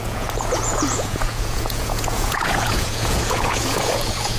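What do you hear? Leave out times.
Water splashing and sloshing close by in irregular bursts as a trout hooked on a fly line, snagged in underwater structure, is worked free, over a low steady hum.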